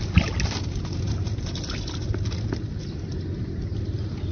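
Light scattered taps and patter from a bamboo slat fish trap being handled and tipped over a wicker basket of small fish, with one sharper knock about half a second in. A steady low rumble runs underneath.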